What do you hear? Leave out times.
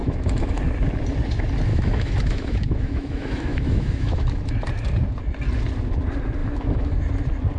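Mountain bike rolling down a dirt forest trail, with wind rushing over the handlebar camera's microphone and tyre and frame rumble over the ground.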